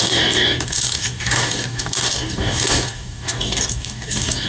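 Serval chewing and crunching a raw quail held in a hand: faint, irregular wet clicks and snaps of teeth on meat and bone.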